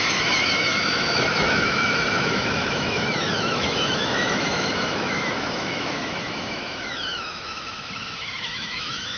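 Battery-powered electric motor and gears of a large toy RC monster truck whining as it drives over sand, the pitch dropping and rising again twice as it slows and speeds up.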